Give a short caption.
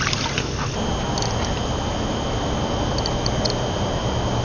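Handling noise at an ice-fishing hole.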